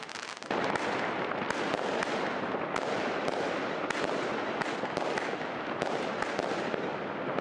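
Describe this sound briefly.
Fireworks going off without a break.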